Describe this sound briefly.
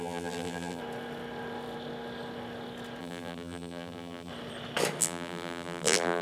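Microwave oven running with a steady, slowly fading hum.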